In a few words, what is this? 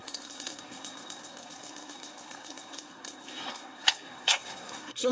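ratchet wrench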